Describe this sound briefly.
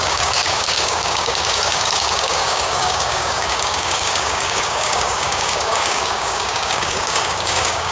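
Airsoft skirmish: a continuous rattle of rapid clicks from airsoft guns firing.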